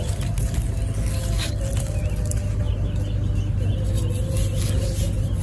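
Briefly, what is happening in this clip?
A broad knife blade scraping and digging into loose soil, a few short scrapes and clicks at irregular moments over a steady low hum.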